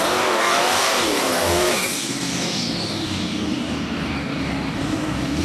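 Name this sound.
car engine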